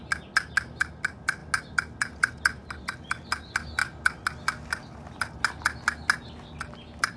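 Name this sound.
castanets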